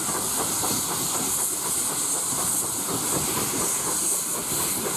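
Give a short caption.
Steam-hauled train heard from an open carriage window at speed: a steady hissing rush of steam and passing air, with the running of the wheels on the rails beneath.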